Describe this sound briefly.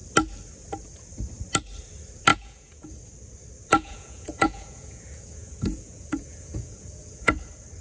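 Extrema Ratio Tuscan fixed-blade knife in N690 steel chopping into wood.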